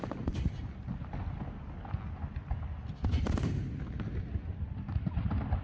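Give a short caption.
Aerial fireworks display.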